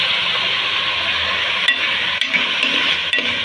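Chopped vegetables, freshly added chayote among them, sizzling in hot oil in a pan while a spoon stirs them. From about one and a half seconds in, the spoon knocks sharply against the pan a few times.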